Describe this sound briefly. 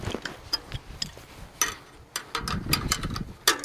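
Pliers working fencing wire, bending and folding the cut ends of a tied-off wire down at the post: irregular metallic clicks, ticks and scrapes.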